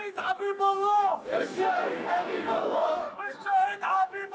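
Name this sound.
crowd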